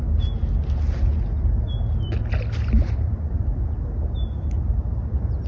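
Low, steady wind rumble on a phone microphone lying on the ground, with faint rustles and clicks. A bird's short, high, falling chirp repeats about every two seconds.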